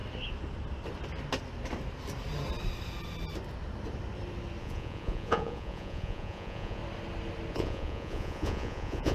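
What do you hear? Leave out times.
Flatbed tow truck's engine running with a steady low rumble, with a few sharp metal clanks and clicks from work on the truck's deck.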